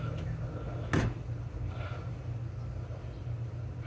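A single sharp click about a second in: a kitchen knife stabbing a vent hole through the pie crust taps the cast-iron skillet underneath. Otherwise quiet room tone with a faint low hum.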